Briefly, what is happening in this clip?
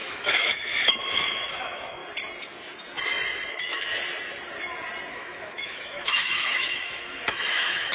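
Pitched horseshoes striking steel stakes and each other: a series of sharp metallic clanks, each ringing on briefly and echoing through a large hall.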